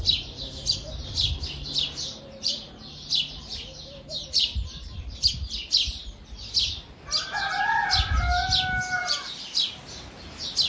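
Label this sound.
rooster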